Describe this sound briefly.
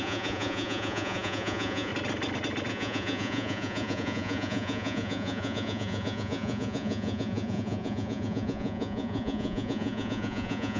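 Yamaha WR200's two-stroke single-cylinder engine idling steadily, with a fast, even pulsing beat.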